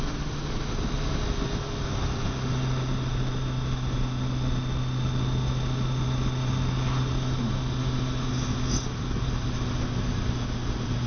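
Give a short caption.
Kawasaki Concours ZG1000's inline-four engine running at a steady cruise under wind noise.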